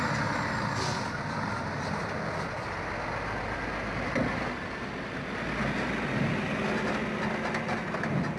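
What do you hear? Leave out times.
Scania logging truck with loaded log trailers driving on a dirt road, its diesel engine running steadily, with a few sharp knocks and clatters from the rig.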